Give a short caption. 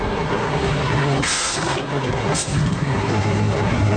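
Tatra V8 diesel engine of a SKOT 8x8 armoured vehicle running under load, heard from inside the cab, its note shifting up and down as it drives over rough ground.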